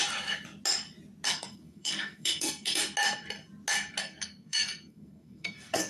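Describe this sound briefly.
Spatula knocking and scraping against glass bowls while beaten egg whites are scraped out of one bowl into another: an irregular run of clinks and taps, some with a short glassy ring.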